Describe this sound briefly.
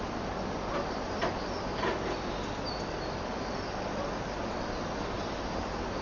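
Outdoor ambience.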